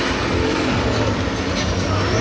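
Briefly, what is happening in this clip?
Nissan Patrol off-roader's engine revving hard on a dirt climb.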